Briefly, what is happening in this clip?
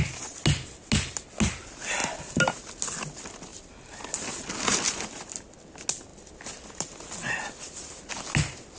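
Wooden stakes being hammered into the ground to peg out a tarp.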